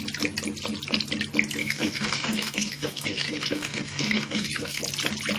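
Water poured from a plastic jug onto fresh chhena (lemon-curdled milk curds) in a cotton straining cloth, splashing steadily as the curds are rinsed to wash out the lemon's sourness.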